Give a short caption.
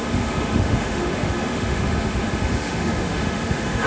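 Steady low rumbling background noise.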